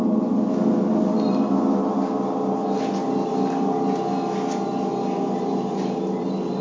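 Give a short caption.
Large sun gong kept vibrating with a soft mallet: a steady, sustained wash of many overlapping tones that pulse slightly.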